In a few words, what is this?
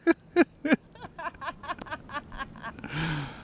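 laughter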